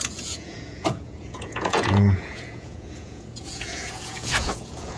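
Power steering hose fittings and tools being handled at a steering gearbox: a few scattered clicks and knocks, with a louder clunk about two seconds in and another near the end.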